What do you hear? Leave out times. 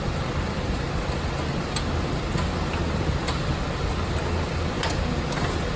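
Steady low hum of background noise, with a few light clicks and taps from hands working a clutch line through the engine bay.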